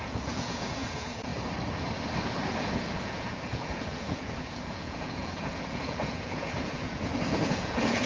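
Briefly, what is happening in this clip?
Pallavan Express passenger train running along the track.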